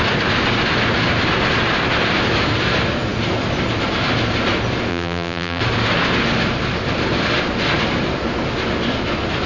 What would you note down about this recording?
industry - recording in a factory for steel production- company Schmees - hier abrütteln der formummantelung, soundmap nrw/ sound in public spaces - in & outdoor nearfield recordings